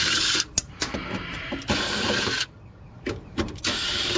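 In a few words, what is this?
cordless drill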